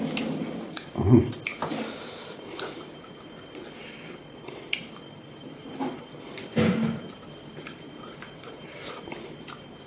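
A person chewing and eating pork close to the microphone, with irregular small clicks and two louder knocks, about a second in and again about six and a half seconds in.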